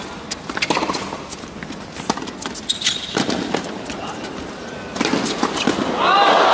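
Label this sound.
tennis rally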